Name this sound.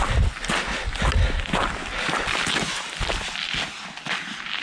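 footsteps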